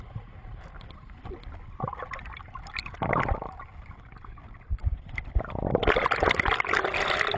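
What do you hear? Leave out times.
Sea water lapping and gurgling around a kayak, heard from a camera at the waterline.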